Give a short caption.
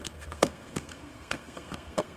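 Rugby balls slapping into hands as several pairs of players pass and catch: a run of irregular sharp smacks.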